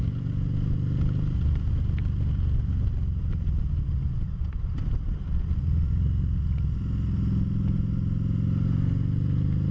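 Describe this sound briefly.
A 2013 Harley-Davidson V-Rod Muscle's liquid-cooled V-twin engine running under way, its note rising and falling as the bike speeds up and slows.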